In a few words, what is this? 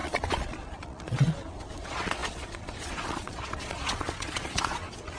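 footsteps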